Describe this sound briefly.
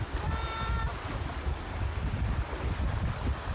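Wind buffeting the microphone over the wash of shallow surf.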